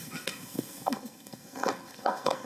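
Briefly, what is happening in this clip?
English bulldog biting and chewing on a bottle: irregular sharp crunches and clacks of teeth on the bottle.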